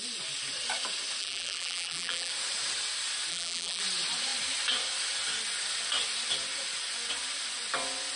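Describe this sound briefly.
Vegetables frying in a wok with a metal ladle clinking and scraping against the pan as they are stirred.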